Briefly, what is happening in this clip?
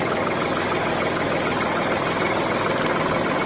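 An engine running steadily, with an even, unchanging rumble like heavy machinery idling.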